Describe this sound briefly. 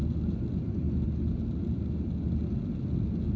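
Steady low rumble of a jet airliner's engines and rushing air, heard from inside the passenger cabin during the climb after takeoff.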